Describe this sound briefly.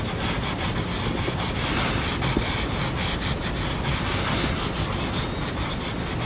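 Graphite pencil scribbling on paper: quick, faint, scratchy strokes that stop and start.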